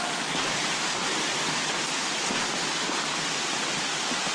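Steady rush of flowing creek water, with a few faint clicks of footsteps on loose stones.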